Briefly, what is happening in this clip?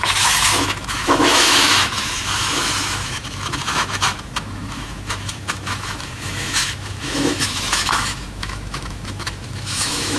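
A sheet of paper being folded by hand: irregular rustles and swishes as it is lifted and turned over, and fingers rubbing along the paper to press the creases flat.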